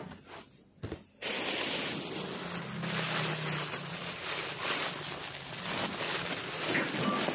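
Clear plastic bag crinkling and rustling as it is handled and pulled open, starting abruptly and loudly about one and a half seconds in and going on as a dense crackle.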